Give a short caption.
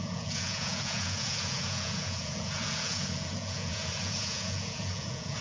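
Spice paste frying in oil in a wok, a steady sizzle over a low hum.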